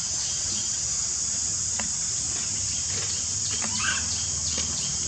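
Steady, high-pitched chorus of insects such as crickets or cicadas, with a few short clicks and a brief chirp about four seconds in.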